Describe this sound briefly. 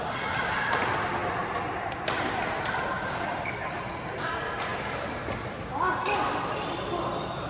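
Badminton rackets striking a shuttlecock in a doubles rally: a string of sharp clicks at irregular intervals, among players' voices and calls, echoing in a large sports hall.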